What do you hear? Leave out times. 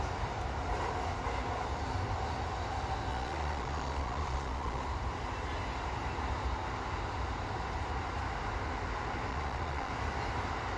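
Electric commuter train running through a tunnel: a steady, heavy rumble of wheels on rail, heard from inside the front car.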